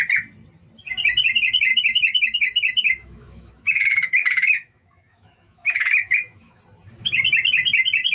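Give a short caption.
Yellow-vented bulbul (trucukan) calling.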